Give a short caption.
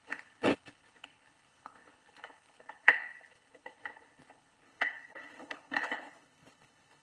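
Scattered soft clicks and taps of oyster shells and lime being handled on a plate.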